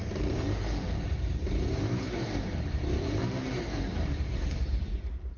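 Bajaj Pulsar 180's single-cylinder 178.6cc engine heard through its exhaust, running and revved in repeated blips so that its pitch rises and falls several times. The exhaust note is refined and bassy.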